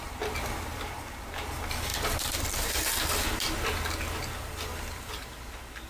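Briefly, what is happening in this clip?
Eating a slice of veggie pizza close to the microphone.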